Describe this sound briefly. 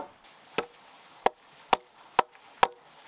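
Wood being chopped with a hand tool.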